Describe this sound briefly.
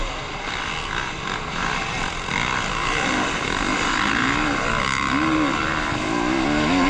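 Off-road motorcycle engine racing over a cross-country course.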